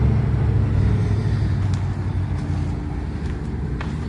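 A motor vehicle's engine rumble, growing fainter over the few seconds as it moves away.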